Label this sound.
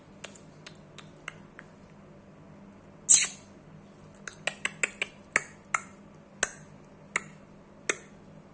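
parrot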